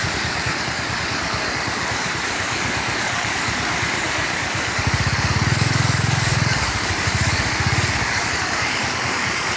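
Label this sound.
wind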